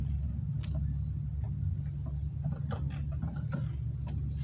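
Chickens clucking faintly over a steady high-pitched drone and a low rumble of outdoor ambience, with a couple of sharp clicks, the loudest about a second in.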